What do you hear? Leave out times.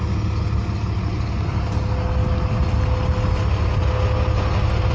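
School bus engine running steadily.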